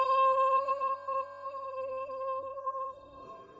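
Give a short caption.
Federal Signal T-128 dual-tone rotating outdoor warning siren sounding a steady chord at full speed.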